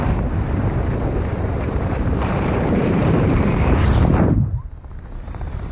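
Wind rushing over a helmet camera's microphone during parachute canopy flight. The noise drops sharply about four and a half seconds in and builds again near the end.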